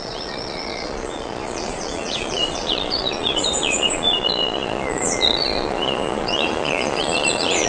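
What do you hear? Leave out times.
Many songbirds singing at once, overlapping chirps, warbles and fast repeated-note trills, over a steady low rushing background.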